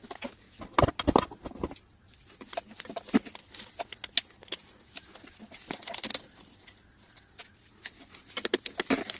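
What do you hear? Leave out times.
Scattered clicks, clinks and light knocks of small metal parts, wires and hand tools being handled while an old electric motor's terminal box is taken apart.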